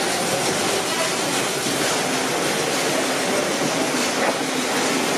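Steady, even running noise of factory machinery.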